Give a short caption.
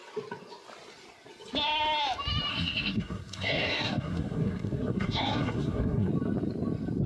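Goats bleating over and over.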